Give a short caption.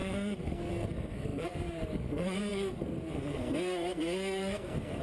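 KTM 125 SX two-stroke single-cylinder motocross engine running hard, its pitch climbing and dropping over and over as the throttle is worked and the gears are shifted, heard from a helmet-mounted camera.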